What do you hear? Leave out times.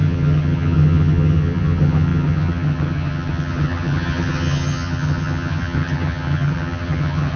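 Road traffic on the adjacent city street: a steady low rumble of engines.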